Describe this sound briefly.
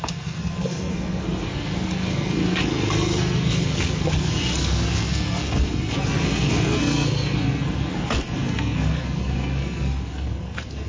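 A car engine running with a steady low rumble, with plastic carrier bags rustling and a few sharp knocks.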